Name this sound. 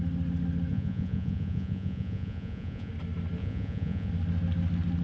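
truck exhaust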